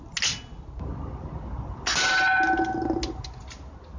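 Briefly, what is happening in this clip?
BB pistol shots at empty aluminium drink cans.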